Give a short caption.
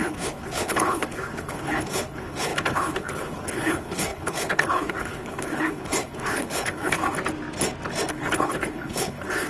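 Cricut cutting machine running a cut: its carriage and rollers make an abnormal rough grinding noise, continuous with rapid irregular clicks throughout, a sign that something in the machine is not right.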